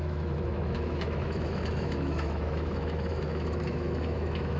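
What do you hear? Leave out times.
Takeuchi TL250 compact track loader's diesel engine running steadily under load while its hydraulic brush cutter mows through brush and wet grass.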